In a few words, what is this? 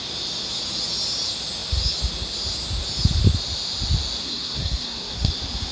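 cicada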